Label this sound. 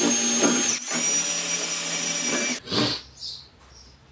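drill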